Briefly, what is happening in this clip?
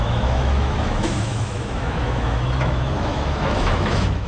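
City street traffic: the engines of a heavy truck and a city bus rumbling steadily.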